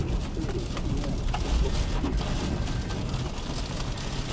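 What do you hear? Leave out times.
Steady rush of wind-driven rain against a moving car, heard from inside the cabin.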